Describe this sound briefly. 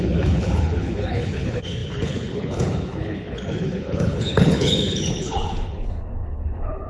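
Spikeball game: repeated sharp smacks of the small ball being hit by hand and bouncing off the round net, irregularly spaced, with players' voices calling out, echoing in a large gym hall.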